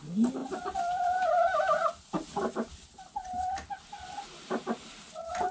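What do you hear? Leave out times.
Hens clucking in short notes.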